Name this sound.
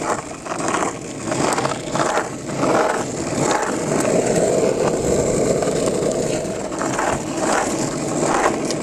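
longboard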